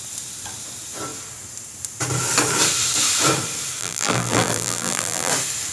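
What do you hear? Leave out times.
Wood fire burning in a stove, crackling with scattered sharp pops.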